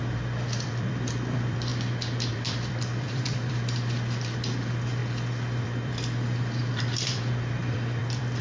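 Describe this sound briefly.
Light, scattered metallic clicks and taps as stainless steel hard lines and their small fittings are handled and threaded on by hand, over a steady low hum.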